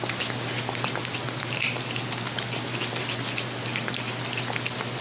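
A cat chewing and eating its own vomited-up cat food: faint, irregular small clicks of eating, with one sharper click about one and a half seconds in.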